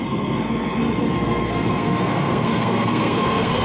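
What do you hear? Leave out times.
TRA EMU3000 electric express train pulling out of an underground station past the platform.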